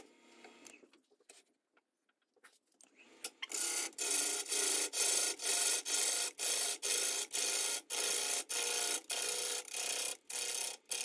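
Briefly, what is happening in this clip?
Turning gouge cutting a spinning eucalyptus burl bowl on a wood lathe.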